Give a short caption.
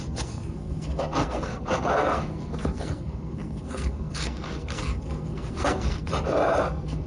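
Kitchen prep handling sounds.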